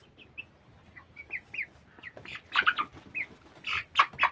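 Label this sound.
chicken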